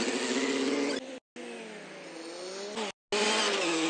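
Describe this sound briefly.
Mahindra 475 DI tractor's diesel engine running, its pitch rising and falling with the throttle, in three short pieces with abrupt cuts between them.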